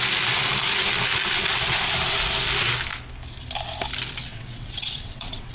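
Dry rice pouring from a cup into a plastic tub: a steady rushing hiss that thins out and stops about two and a half seconds in. Then come scattered soft rustles and clicks as a hand rummages through the rice.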